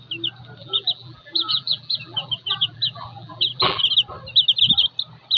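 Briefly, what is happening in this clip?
A brood of young chicks peeping rapidly and continuously in high, thin cheeps.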